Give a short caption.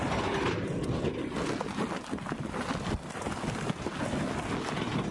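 Stone rattling and sliding out of the raised beds of tipping 18-ton dump trucks, a continuous clatter of many small knocks over the running of their diesel engines.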